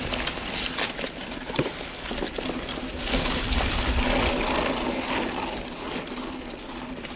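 Santa Cruz Chameleon hardtail mountain bike rolling over sandy, leaf-covered singletrack: tyre noise with scattered clicks and rattles from the bike over small bumps, and wind rumbling on the microphone, strongest about halfway through.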